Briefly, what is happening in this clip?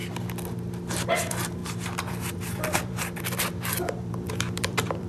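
A plastic knife scraping and scratching along the sides of a metal loaf pan, in irregular short strokes and clicks, to loosen a baked loaf before it is turned out. A steady low hum runs underneath.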